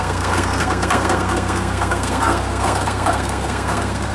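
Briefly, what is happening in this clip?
Ford 4000 tractor engine running steadily under load as it drags a timber-and-steel grading beam over a gravel farm road.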